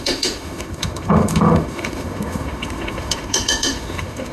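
A metal spoon clinking against metal in quick clusters of clicks as yogurt is spooned into a pressure cooker, once at the start and again about three and a half seconds in, with a duller knock in between.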